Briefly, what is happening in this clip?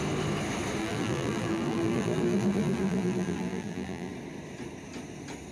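Diesel locomotive of a freight train passing close by.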